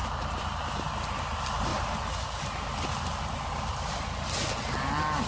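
A single short moo from one of the cattle about four and a half seconds in, rising and then falling in pitch. Under it, faint footsteps swish through dry grass.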